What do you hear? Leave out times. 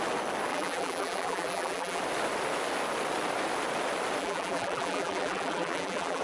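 Steady rushing noise of airflow and propellers on an MFD Crosswind Nimbus Pro twin-motor RC plane in flight, picked up by a camera mounted on its fuselage, with a faint high whine held steady throughout.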